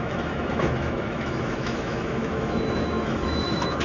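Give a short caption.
Office colour photocopier making a copy.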